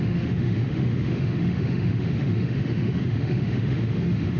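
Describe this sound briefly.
Steady cabin noise inside a Boeing 787-8 airliner in descent: an even rumble of engines and airflow.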